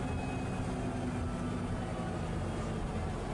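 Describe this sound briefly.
Cummins L10 diesel engine of a Leyland Olympian double-decker bus running as the bus travels, driving through its Voith DIWA automatic gearbox, heard from inside the lower saloon as a steady low drone.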